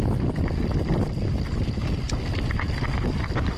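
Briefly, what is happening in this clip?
Heavy wind buffeting the microphone as an Orbea Oiz mountain bike rolls fast down a loose rocky gravel track, its tyres crunching over stones and the bike rattling with frequent sharp clicks.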